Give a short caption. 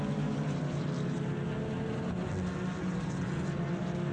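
Several race cars' engines running at once as a pack laps the circuit, their pitches rising and falling as they accelerate and brake.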